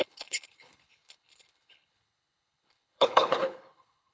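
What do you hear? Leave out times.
Water from a glass trickling faintly into a steel saucepan, framed by knocks of kitchenware.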